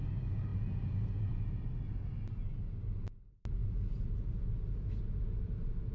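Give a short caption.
Steady low rumble of engine and road noise inside a moving car.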